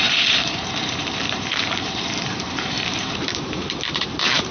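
Salmon steak laid into melted butter on a hot Petromax wrought-iron griddle: a loud sizzle as it hits the plate, settling into steady frying with scattered crackles and a few louder pops near the end.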